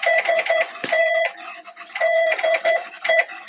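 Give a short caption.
Morse code sent by a Hell Morsegeber paper-tape keyer: a steady tone of about 660 Hz keyed on and off in dots and dashes, at roughly 53 characters a minute, with a few longer pauses between groups, over the fast mechanical clicking of the tape transmitter.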